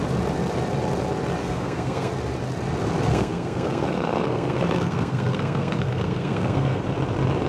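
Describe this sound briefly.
Starship SN15's three Raptor rocket engines burning on ascent.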